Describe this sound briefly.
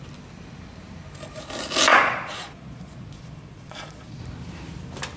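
Chef's knife slicing through a halved onion onto a bamboo cutting board.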